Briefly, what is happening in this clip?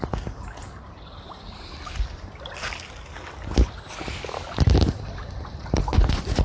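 River water rushing over shallow rapids, sloshing unevenly.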